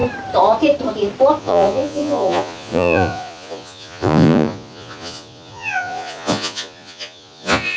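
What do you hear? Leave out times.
A cat meowing repeatedly: short falling meows and several longer, wavering high-pitched calls. Two sharp knocks come in between.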